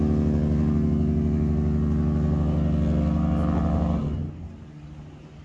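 Cruise ship horn sounding one long, deep, steady blast that stops about three and a half seconds in. It is followed by a much quieter stretch until the next blast begins right at the end.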